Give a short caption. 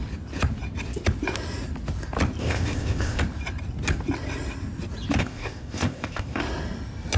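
Donkey hoof being pared with a broad, cleaver-like hoof knife.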